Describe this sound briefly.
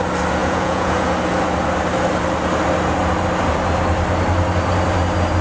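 Metrolink diesel passenger locomotive running under power as the train moves through the station: a steady low engine drone with a whine that rises slowly in pitch.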